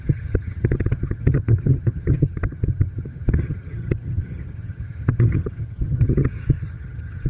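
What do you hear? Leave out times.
Wind rumbling and buffeting on a body-mounted action camera's microphone during a fast ski descent, with the skis hissing and scraping over snow.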